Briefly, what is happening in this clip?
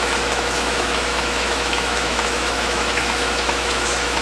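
Steady rushing hiss with a constant mid-pitched hum.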